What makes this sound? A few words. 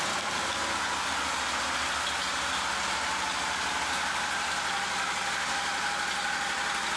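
motorcycle engine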